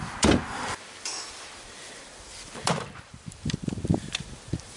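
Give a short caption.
Racing axe chopping a standing block of wood.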